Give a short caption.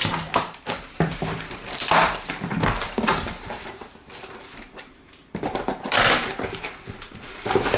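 Cardboard parcel box being pulled and torn open, its flaps and packing tape ripping, crinkling and scraping.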